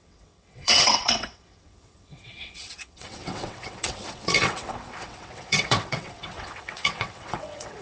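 Wooden spoon stirring turkey tail pieces in a stainless steel pot, with irregular knocks and scraping against the pot's sides. A loud clatter comes about half a second in.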